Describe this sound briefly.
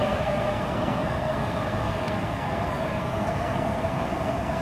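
Distant passing train.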